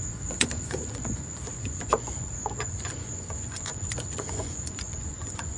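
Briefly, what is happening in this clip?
Small hand wrench being worked on a power steering pump bolt under the hood: a few light, separate metallic clicks and a brief scrape against a steady low hum.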